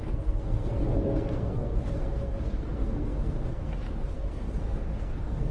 Heron Island, Reading, UK - Walking to Caversham Weir
A short walk from the bridge over the brook at Heron Island (location marked on the map) to Caversham Weir (spaced pair of Sennheiser 8020s with SD MixPre6).